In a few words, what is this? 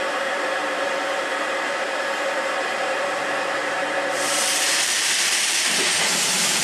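steam locomotive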